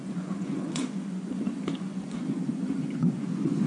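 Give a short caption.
Water from a tap pouring into a stainless-steel sink over salted rounders.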